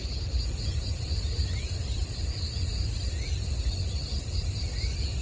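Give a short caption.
Steady chorus of insects trilling.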